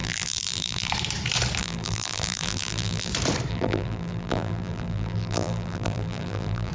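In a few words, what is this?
packaging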